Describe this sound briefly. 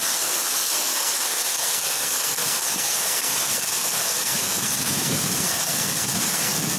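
Steady heavy rain, an even hiss.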